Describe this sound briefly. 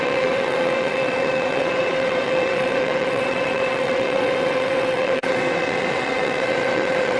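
A steady hum: one constant, unwavering high-pitched tone with fainter steady tones above it, with a few faint ticks late on.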